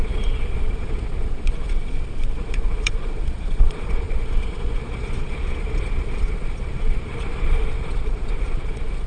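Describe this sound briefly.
Wind on the microphone and small choppy waves washing against a camera held at the water's surface: a steady wash of noise that rises and falls, heaviest in the low rumble.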